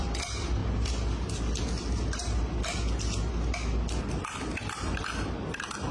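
Clear plastic jars knocking and clicking as they are handled and set out, with many sharp irregular clicks, over a steady low hum.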